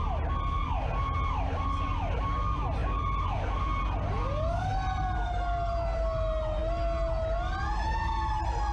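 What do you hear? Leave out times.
Fire engine sirens on an emergency run.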